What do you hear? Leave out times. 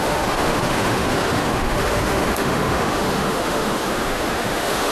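Rough ocean surf breaking and washing through the shallows: a steady rush of foaming water.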